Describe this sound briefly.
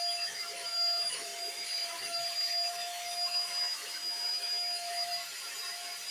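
Vacuum cleaner running on a carpet: a steady motor whine over the hiss of suction.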